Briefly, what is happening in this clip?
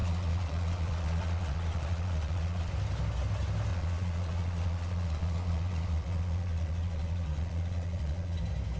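Supercharged Chevrolet V8 with a polished roots-type blower and twin carburettors, in a 1976 Corvette, idling steadily.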